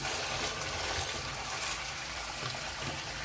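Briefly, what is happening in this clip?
Toilet flushing: water rushing and swirling in the bowl.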